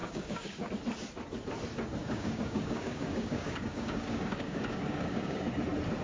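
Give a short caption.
BR Standard 9F 2-10-0 steam locomotive 92203 Black Prince running with a train, making a fast, steady, rhythmic beat.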